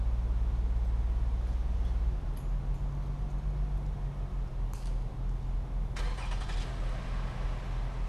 Suffex Green Ln NW, Atlanta, GA, USA - Recording at a Neighborhood Picnic Table
This recording features sounds from my street as heard from a neighborhood picnic table. The table itself is located in a woodsy area central to multiple sets of apartments. I've recorded here before, but I never quite realized how many different sounds occur in my own neighborhood. This recording was done with my new Tascam Dr-100mkiii and a dead cat wind muff.